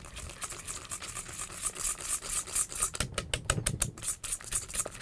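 Wire whisk beating softened butter and thick strained Greek yogurt in a stainless steel bowl: quick, even scraping strokes against the metal, about four or five a second.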